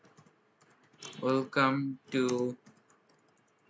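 Keys typed on a computer keyboard, light scattered clicks as a line of code is entered. A man's voice speaks a few words over it in the middle, louder than the typing.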